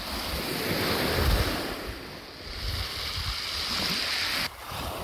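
Sea waves breaking and washing over a shingle beach, swelling and ebbing, with wind buffeting the microphone; the hiss cuts off abruptly near the end.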